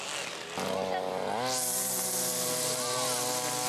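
Petrol string trimmer engine idling, then revving up about one and a half seconds in and holding steady at high speed.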